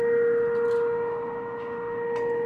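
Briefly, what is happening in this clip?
Microwave vent-fan motor spinning a 3D-printed blower impeller: a steady, even-pitched whine over a rush of air from its 3-inch hose, the air noise swelling and dipping.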